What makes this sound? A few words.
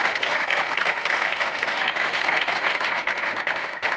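audience applause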